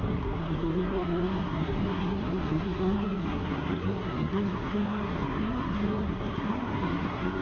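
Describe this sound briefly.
Self-propelled forage harvester chopping maize, its engine and chopper running with a steady heavy drone and hum, while a Case IH Optum 300 tractor runs alongside pulling the silage trailer.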